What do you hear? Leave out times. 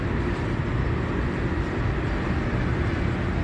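Steady roar of a commercial kitchen's extractor hood fans and gas range burners running under the stockpots.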